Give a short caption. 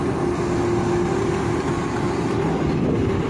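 Pikes Peak cog railway diesel railcar passing close by on its way down the mountain: a steady engine and drive drone with a humming tone.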